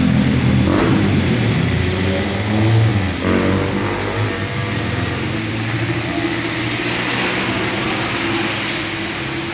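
Road traffic at a street intersection: vehicle engines passing and pulling away, loudest in the first few seconds with a sharp sound about a second in, then settling into a steady hiss of traffic.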